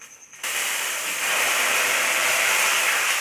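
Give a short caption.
Seekh kababs on metal skewers sizzling and crackling on a hot grill pan.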